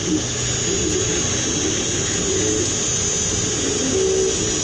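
3D printer's stepper motors whirring as the print head and bed move, in short tones that jump in pitch every fraction of a second, over a steady high whine.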